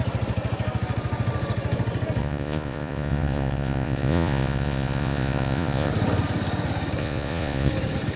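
Motorcycle engine running at low road speed, heard from the rider's seat, with an even, rapid exhaust pulse. It picks up slightly about four seconds in, and there is one short knock near the end.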